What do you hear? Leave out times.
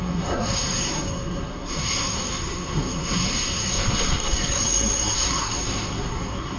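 Recorded cabin sound of a KiHa E120 diesel railcar running: a steady rumble of engine and wheels on rail.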